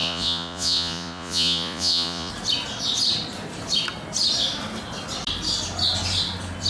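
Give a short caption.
A flock of house sparrows chirping as they feed: many short, quick chirps overlapping without a break.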